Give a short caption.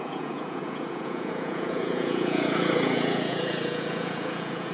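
A motor vehicle passing.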